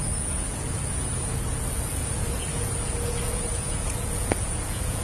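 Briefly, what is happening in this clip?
Steady high-pitched chirring of insects.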